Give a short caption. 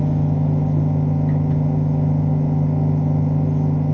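Electric city bus standing at a stop, its on-board machinery giving a steady hum of several held tones.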